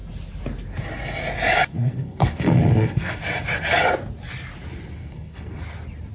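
Kitchen knife cutting through a ball of risen dough and scraping along the floured worktop, with a sharp tap about two and a half seconds in.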